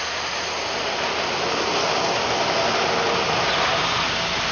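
Steady rushing hiss of water spray from the fountain jets that form a water screen.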